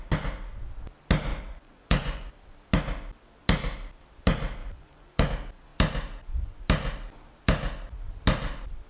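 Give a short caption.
Poly mallet striking a leather punch through a paper pattern into leather on a cutting mat.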